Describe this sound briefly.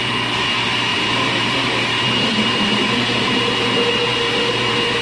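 Single-serve countertop blender running steadily, blending a liquid coconut milk and cream mixture without ice, with a constant high whine over the motor noise.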